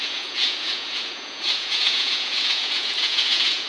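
A plastic snack packet crinkling and rustling as it is shaken, with crisp bhujia sev pattering out onto steel plates, in uneven swells.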